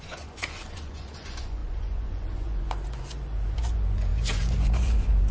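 Sticker handling at a desk: a few light clicks and scrapes from metal tweezers picking a small sticker off its sheet, over a low hum that swells in the second half.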